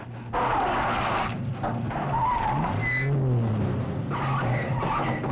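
Car tyres squealing and skidding on loose ground while the engine's note rises and falls, as a 1940s-style sedan is driven hard.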